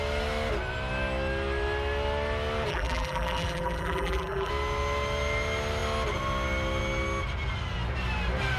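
Porsche 911 GT3 R race car's flat-six engine heard onboard at full throttle, its pitch climbing through the gears with three quick upshifts, about a half, two and a half and six seconds in. Near the end the engine note falls steadily.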